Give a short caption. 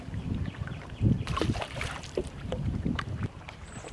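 Small waves slapping against the hull of an aluminum-or-fiberglass bass boat, with a scatter of sharp knocks and clicks.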